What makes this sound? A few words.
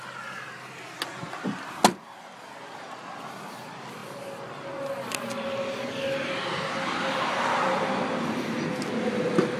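vehicle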